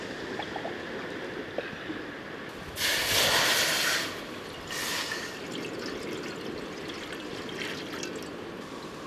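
Water poured from a steel cup into a wide aluminium pan: steady trickling and splashing, with a louder pour lasting a little over a second about two and a half seconds in.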